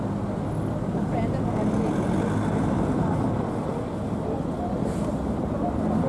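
Steady road traffic on a busy street: cars and other vehicles passing close by, with the noise of engines and tyres holding at an even level throughout.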